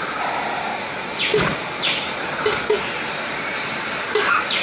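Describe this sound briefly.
Forest ambience.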